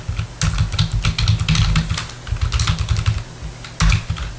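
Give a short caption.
Typing on a computer keyboard: quick runs of keystrokes, broken by a couple of short pauses.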